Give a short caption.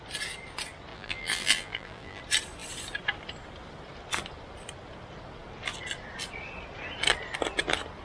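Short-handled spade digging into soil: the metal blade chops and scrapes into the earth in irregular strokes, one after another, with loose dirt being scraped out.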